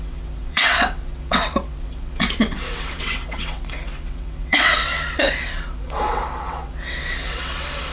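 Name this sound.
cough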